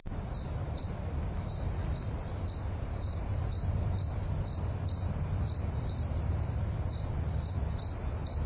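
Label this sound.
cricket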